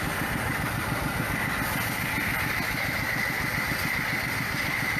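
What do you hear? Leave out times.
Small engine of a water-well drilling rig running steadily, driving the drill rod into the ground, with a fast even pulse and a steady high whine over it.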